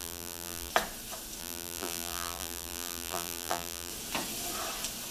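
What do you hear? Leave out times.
Beef fried rice sizzling in a pan while a wooden spatula stirs and turns it.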